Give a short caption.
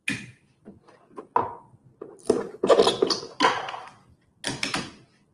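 Irregular rustles, short scrapes and knocks of hands taping plastic wrap onto a foil-covered cardboard box: adhesive tape pulled off the roll and pressed down, with the wrap and box being handled.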